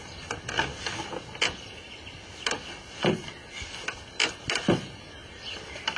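A few scattered, separate knocks and clicks of shoes and feet on wooden deck boards as a woman moves about in newly tried-on shoes.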